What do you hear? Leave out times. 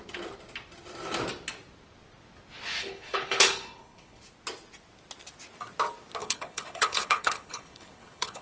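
Metal hand tools clinking and rattling against steel in a quick, irregular run of clicks and knocks while working around the hydraulic hose fittings.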